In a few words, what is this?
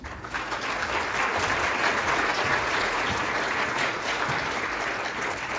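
audience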